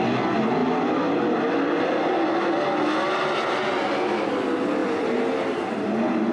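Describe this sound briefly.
Several 410 winged sprint cars' V8 engines at racing speed, their pitch rising and falling as they run through the turns and down the straights.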